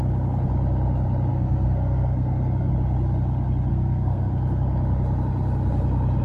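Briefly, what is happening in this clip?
Fishing boat's engine running steadily with a low hum, over the rush of water along the hull.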